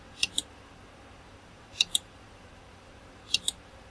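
Computer mouse button clicked three times, about a second and a half apart, each click a sharp pair of sounds from press and release.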